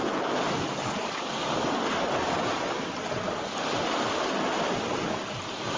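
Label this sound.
ocean waves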